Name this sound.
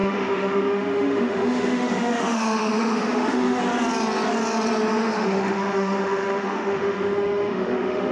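race car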